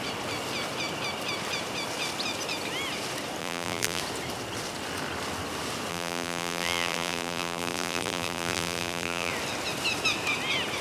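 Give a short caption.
Birds chirping and calling now and then with short, arched notes and quick runs of repeated notes, over a steady high-pitched hum and a faint hiss.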